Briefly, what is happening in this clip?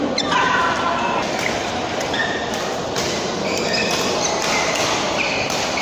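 Badminton doubles rally in a large, echoing hall: repeated sharp racket hits on the shuttlecock and shoes squeaking on the court mat, over a steady background of hall chatter and play on neighbouring courts.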